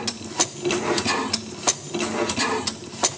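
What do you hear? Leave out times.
15 HP St. Mary's sideshaft hit-and-miss gas engine running, a steady rhythmic clatter of its mechanical valve gear and drop-cam igniter.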